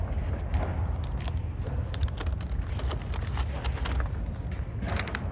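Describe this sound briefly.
Crinkling and rustling of the paper protective wrap as it is peeled off a MacBook Pro.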